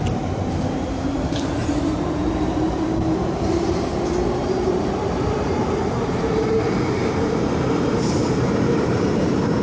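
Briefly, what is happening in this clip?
MTR M-Train electric multiple unit pulling away and gathering speed, its motor whine rising steadily in pitch over the rumble of wheels on the track, growing louder throughout, with a few brief high squeaks.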